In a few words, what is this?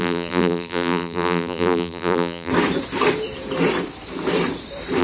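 milking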